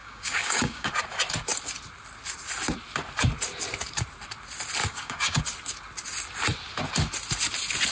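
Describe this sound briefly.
Foil trading-card packs and cards handled by hand: scattered sharp clicks and taps.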